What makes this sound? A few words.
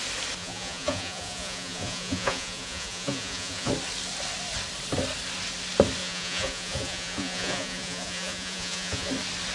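stir-frying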